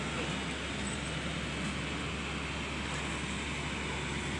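Heavy machinery running steadily: an unchanging low engine drone over a constant wash of industrial noise.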